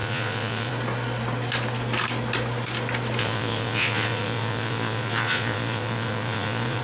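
Ground beef frying in a stainless steel pot, a steady sizzle with a few short ticks and crackles spaced through it.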